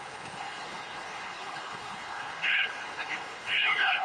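Two short shouted calls from footballers on the pitch, one about three seconds in and another near the end, over a steady hiss.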